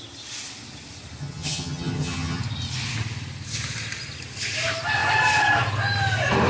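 A single long bird call lasting nearly two seconds, starting about four and a half seconds in, over a steady low rumble.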